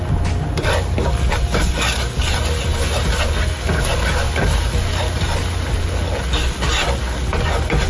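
Wooden spatula stirring and scraping a thin oil-and-soy-sauce dressing around a hot nonstick frying pan in repeated short strokes, with the oil sizzling.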